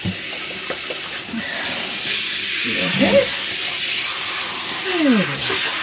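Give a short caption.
Water running from a handheld shower spray head onto a dog's wet coat and splashing into the tub, a steady hiss, as the shampoo is rinsed out.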